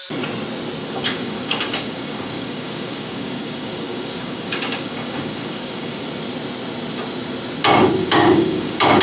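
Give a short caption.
Metal tools working on a truck's front spindle and ball-joint studs. There are a few light clicks.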